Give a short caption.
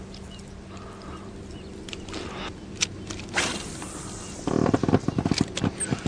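Spinning rod and reel being handled and worked.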